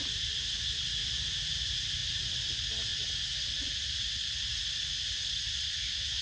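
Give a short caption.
Steady high-pitched insect chorus, unbroken, over a low steady rumble.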